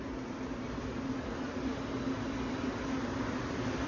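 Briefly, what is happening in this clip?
Montreal Metro Azur rubber-tyred train pulling into an underground station.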